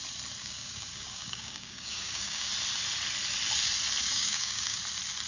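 Meat searing in a cast-iron skillet over a wood fire, sizzling steadily. The sizzle grows louder about one and a half seconds in.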